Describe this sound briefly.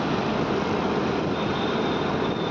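Steady rush of wind over the microphone and road and traffic noise while riding along a busy city road, with engines of motorcycles and auto-rickshaws around.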